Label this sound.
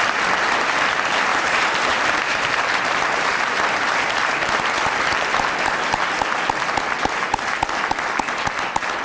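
applause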